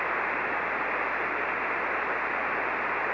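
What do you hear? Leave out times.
Steady hiss of band noise from an HF ham radio receiver on the 75-metre band in SSB mode, heard while no station is transmitting on the channel.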